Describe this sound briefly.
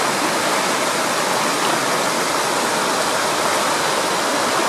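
Shallow, clear Frio River water running over limestone ledges and stones in small riffles: a steady, even rush of moving water that does not let up.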